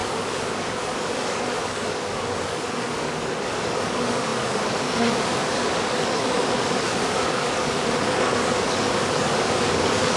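Honeybee colony buzzing on a comb at an open hive: a steady hum of many bees that gets a little louder in the second half.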